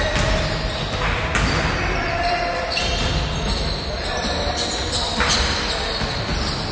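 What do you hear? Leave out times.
Basketballs bouncing on a hardwood court in a large gym, with repeated sharp bounces and players' voices calling out during play.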